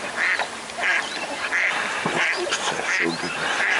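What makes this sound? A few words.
duck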